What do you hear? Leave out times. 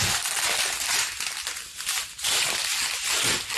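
Thin plastic bags crinkling and crackling as small packets of diamond-painting drills are pulled out of a larger plastic bag and laid down.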